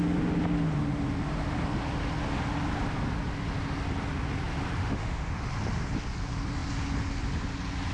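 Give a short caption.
A Dodge Challenger R/T's 5.7-litre HEMI V8 running at low speed on a mountain climb, heard from a hood-mounted camera with wind noise.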